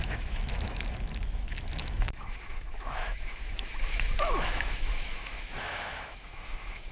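Breaking surf washing up the shore, with wind buffeting the mic, then water sloshing and splashing around a surfboard in choppy water, in regular splashes about every second and a half.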